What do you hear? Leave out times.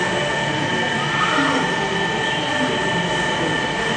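A steady mechanical hum with a constant high, even whine and a low drone underneath.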